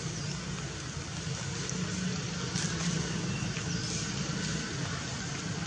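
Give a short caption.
Steady outdoor background rumble, strongest low down, with a few faint short high chirps now and then.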